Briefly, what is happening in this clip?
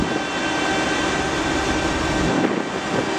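Steady drone of a passenger ferry's engines and machinery.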